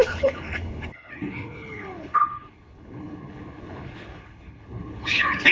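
Domestic cats meowing: a few drawn-out meows that rise and fall in pitch, with a sharp loud noise at the start and another short loud burst near the end.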